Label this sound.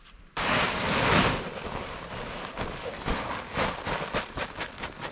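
frying food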